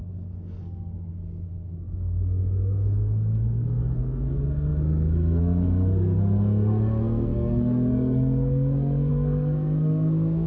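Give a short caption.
BMW S55 twin-turbo straight-six doing a full-throttle dyno pull in fifth gear, heard from inside the cabin.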